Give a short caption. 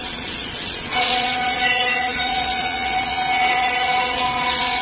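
Five-axis CNC router spindle cutting wood chair parts: a steady machining whine whose pitch shifts as the tool moves, over constant cutting noise, with a few short louder hisses.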